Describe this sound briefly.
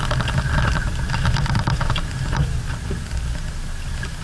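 Off-road 4x4's engine running low, heard from inside the vehicle.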